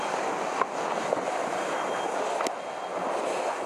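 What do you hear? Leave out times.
Steady, loud rushing of a fire hose stream flowing from the nozzle into a burning room, with a few faint short high beeps.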